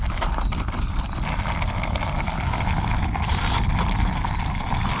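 Chopsticks tapping and clicking irregularly against a cooking pan while food is turned and checked, over a steady low background rumble.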